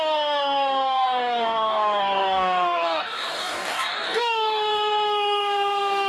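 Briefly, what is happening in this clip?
Football commentator's drawn-out "gol" cry, one long shout.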